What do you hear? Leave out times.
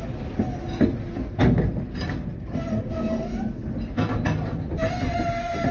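White Pass & Yukon Route narrow-gauge passenger coaches rolling past, their wheels knocking over the rail joints with several sharp clunks, the loudest a little past the midpoint.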